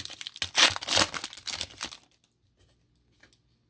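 The wrapper of a Panini Elite football card pack being torn open: a run of crinkling rips lasting about two seconds.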